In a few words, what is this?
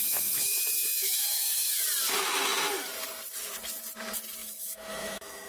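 angle grinder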